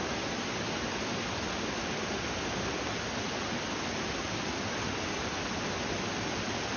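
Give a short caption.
Rocky mountain stream rushing steadily over boulders and small cascades into a pool, a constant splashing of water.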